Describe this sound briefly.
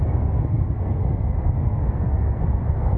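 Wind rushing over the microphone of a camera flying along on a paraglider's winch tow: a loud, steady low rumble of wind noise.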